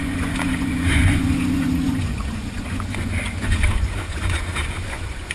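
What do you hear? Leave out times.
Low wind rumble and knocks on a helmet-mounted camera as the driver climbs into a small hydroplane's cockpit.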